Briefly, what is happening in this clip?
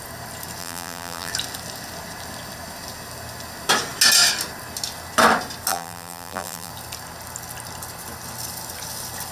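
Restaurant kitchen noise: a steady hiss over a low hum, broken by sharp clatters of kitchenware.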